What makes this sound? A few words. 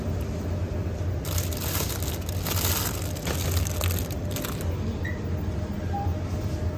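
plastic packaging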